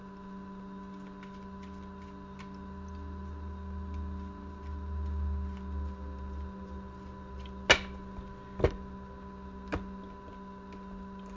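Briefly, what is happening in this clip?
A steady hum of several held tones, with faint ticking from a deck of tarot cards being shuffled.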